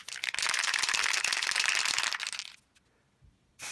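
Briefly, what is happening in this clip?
Aerosol spray can spraying paint onto a metal panel: a few clicks.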